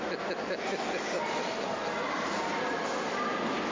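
People laughing with a quick run of 'ha-ha' pulses in the first second, over a steady rough background noise that runs on after the laughter fades.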